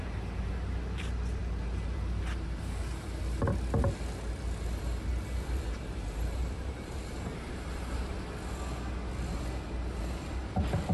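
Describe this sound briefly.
Urban road traffic: a steady low rumble from buses, cars and electric scooters.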